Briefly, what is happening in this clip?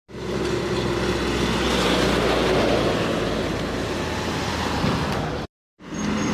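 Trucks driving past close by on a road, their engines and tyres loud, in short segments split by abrupt silent cuts.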